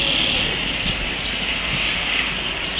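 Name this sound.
insects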